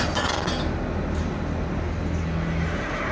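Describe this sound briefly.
Electric potter's wheel humming steadily as it spins a clay pot.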